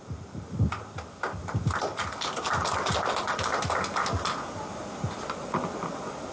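Handling noise from a live handheld microphone: irregular knocks and clicks as it is passed over and handled, busiest in the middle, then a few scattered taps.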